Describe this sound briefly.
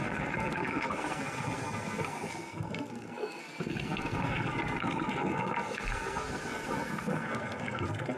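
Underwater sound picked up by a dive camera: a continuous rush and gurgle of water with fine crackling, swelling and easing in long stretches.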